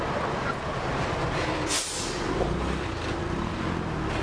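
Heavy diesel trucks, a dump truck and a Mitsubishi Fuso, driving past close by with their engines running steadily. A short hiss of air comes about two seconds in.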